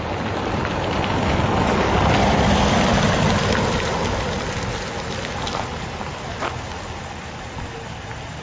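A road vehicle driving past, its tyre and engine noise growing louder to about three or three seconds in and then fading away.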